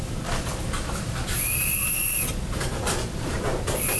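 Air whistling through a Kanger Subtank's airflow as quick priming draws are taken on it without firing, to pull e-liquid into the coil. A steady two-pitched whistle lasting just under a second with each draw: one about one and a half seconds in, and another starting near the end.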